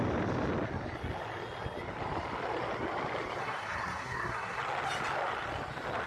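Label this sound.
traffic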